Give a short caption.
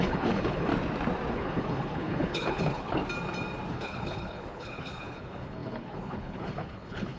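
A 1926 Melbourne SW2 class electric tram running along the track, its wheels rumbling and clicking over the rail joints.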